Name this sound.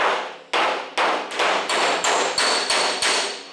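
hammer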